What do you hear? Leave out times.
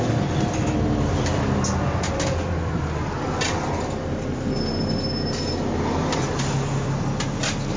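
A bus's engine and drivetrain heard from inside the passenger saloon while driving. The engine note rises and falls as the bus speeds up and slows, with scattered rattles and clicks from the fittings.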